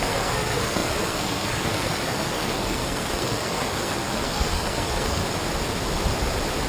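Creek water rushing steadily over rock shoals.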